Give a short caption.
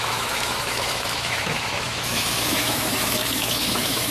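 Skin-on chicken thighs sizzling as they fry in hot ghee in a cast iron skillet.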